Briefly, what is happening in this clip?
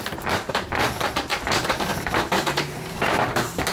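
Hand tool clacking and clicking against corrugated steel roofing sheets as their top ends are bent up, a dense, irregular run of sharp metallic clicks with the sheet metal rattling.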